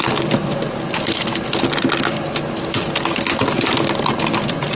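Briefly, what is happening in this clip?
Typing on a computer keyboard: quick runs of key clicks with short, irregular pauses between them.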